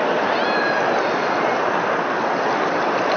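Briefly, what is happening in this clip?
Steady rush of rippling open water.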